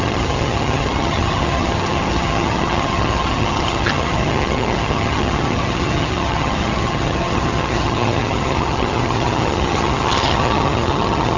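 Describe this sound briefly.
Steady street traffic noise: a continuous low rumble of passing vehicles with the general bustle of a busy roadside.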